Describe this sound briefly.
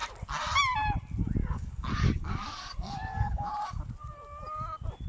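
Domestic geese honking again and again, short loud calls from several birds overlapping one another. A low rumble runs underneath.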